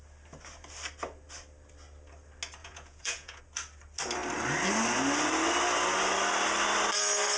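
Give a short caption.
A few light clicks.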